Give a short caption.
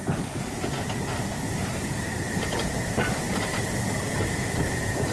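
Narrow-gauge steam train running past: wheels clicking irregularly over rail joints above a low rumble, with a thin steady squeal from the wheels, growing slightly louder.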